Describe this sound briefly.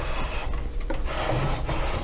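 Plastic removable hard-drive caddy being slid out of its drive bay in a computer tower: repeated plastic scraping and rubbing along the bay rails, with small clicks and knocks.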